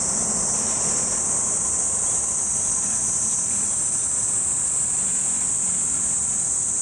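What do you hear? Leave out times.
Steady high-pitched insect drone, with short runs of bird chirps in two stretches.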